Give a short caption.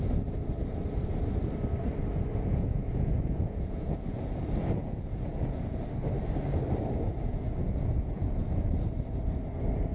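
BMW R850R's boxer-twin engine running steadily as the motorcycle rides along, mixed with wind rush on the microphone.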